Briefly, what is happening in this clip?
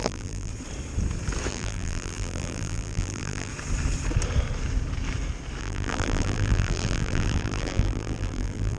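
Pivot Firebird mountain bike descending a rocky dirt trail: tyres crunching over gravel and stones, the bike rattling, with sharp knocks over rocks now and then. Wind buffets the action-camera microphone throughout.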